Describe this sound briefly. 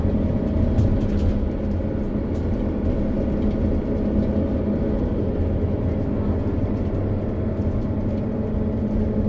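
Setra S415 NF diesel city bus accelerating.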